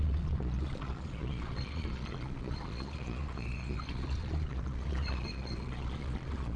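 Pedal-drive fishing kayak moving through calm water: a steady low rumble of water and hull noise, with faint high chirps now and then.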